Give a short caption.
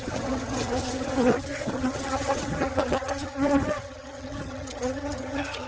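Loud, steady buzzing of a defensive colony of Africanized honey bees swarming around their nest in a vehicle tailgate, with scattered knocks and rustles of handling on top.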